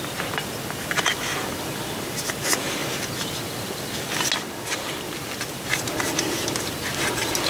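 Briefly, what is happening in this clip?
Scattered light clicks and knocks of Jetboil stove parts, plastic cups, a metal pot and its folding red pot support, being handled and packed on a metal camp table.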